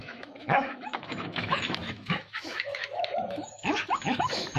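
A dog barking and yelping in quick, short calls as it attacks a cornered wild cat.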